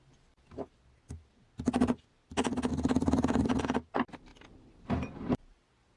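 Small sheet-metal parts handled on an anvil and wooden workbench: a few light knocks, then about a second and a half of fast scraping and rattling, and a short clatter near the end.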